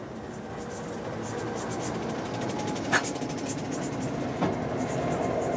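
Diesel freight train locomotives passing close by, their engines and steel wheels on the rail getting steadily louder. A sharp metallic clack comes about two and a half seconds in, a lighter one follows a second and a half later, and a steady ringing note comes in over the last couple of seconds.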